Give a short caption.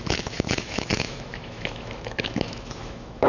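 Salt and pepper being ground by hand over a glass mixing bowl: runs of fine crackling clicks.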